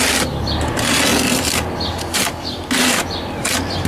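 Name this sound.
trowel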